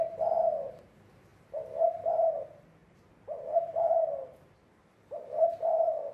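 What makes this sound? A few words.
dove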